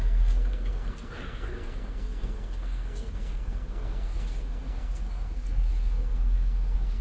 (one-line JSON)
{"title": "lippstadt, helle halle, in front of weapon store", "description": "grandpa and grandchild talking in front of a weapon store in a narrow cobble stone road\nsoundmap nrw - social ambiences and topographic field recordings", "latitude": "51.68", "longitude": "8.34", "altitude": "80", "timezone": "Europe/Berlin"}